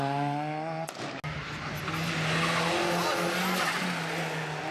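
Competition car engine under hard acceleration, its pitch climbing, broken by a sharp crack about half a second in. After a brief drop it runs on at a steady pitch.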